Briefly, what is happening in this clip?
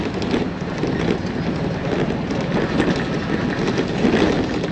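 A four-wheel drive vehicle driving on a rough unsealed track: a steady engine drone with tyre and road rumble, and scattered knocks and rattles over bumps.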